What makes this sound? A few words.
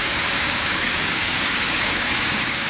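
cable extruder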